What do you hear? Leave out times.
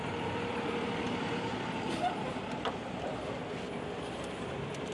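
Motorcade of large passenger vans and an ambulance driving past on the street: steady engine and tyre noise, with voices in the background.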